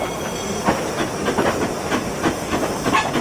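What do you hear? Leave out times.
Narrow-gauge Corpet-Louvet 0-4-0 steam tank locomotive running, heard close by: steam hissing over a quick, even beat.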